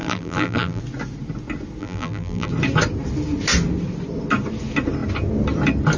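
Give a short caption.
Irregular light clicks and a few sharper knocks from handling metal parts under a washing machine, around the transmission and belt pulley, over a low steady hum.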